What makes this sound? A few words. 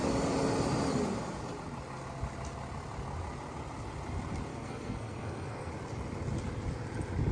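garbage truck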